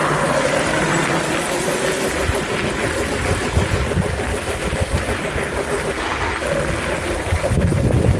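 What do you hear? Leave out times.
Modified 36-volt Power Wheels Lightning McQueen ride-on car driving and drifting: its electric motors and chain drive whine, rising and falling in pitch with speed, while the wheels skid and scrabble over loose gravel.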